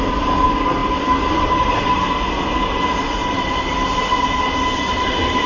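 CSR-built metro train rolling slowly alongside the platform as it comes to a stop, a steady rumble with a high steady squeal running over it.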